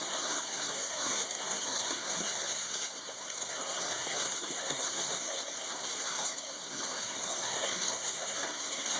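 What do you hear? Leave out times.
Hail and heavy rain pouring down steadily in a thunderstorm: a dense hiss packed with countless small hits.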